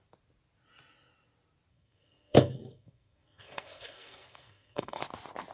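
A glass saucepan lid with a steel knob knocks once with a sharp clack about two and a half seconds in, ringing briefly. Then a paper towel crinkles and rustles in two spells as it is pulled off the pot of freshly cooked rice.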